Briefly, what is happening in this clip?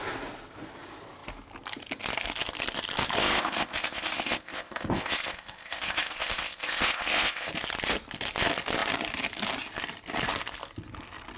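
Foil trading-card pack wrappers being torn open and crinkled by hand: an irregular crackling that swells and fades, with louder crackles several times.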